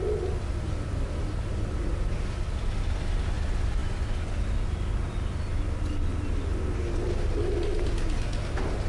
Soundscapes > Urban
250725 09h15 Albi Cloître Saint Salvy - OKM1
Subject : Cloître Saint Salvy ambience, facing north. Date YMD : 2025 July 25 Location : Albi 81000 Tarn Occitanie France. Soundman OKM1 Binaural in ear microphones. Weather : Light grey sky (with small pockets of light). A few breezes About 16°c Processing : Trimmed and normalised in Audacity.
City, July, grey-sky, OKM1, OKM-I, Tascam, France, field-recording, cloister, in-ear-microphones, Tarn, Albi, 81000, Occitanie, Binaural, cloitre, 2025, Morning, Soundman, FR-AV2, Friday, garden, in-ear